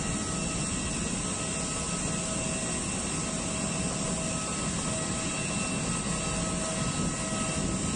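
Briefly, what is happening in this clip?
Steady airliner jet turbine noise: a constant whine made of several held high tones over a low rush, with no change in pitch.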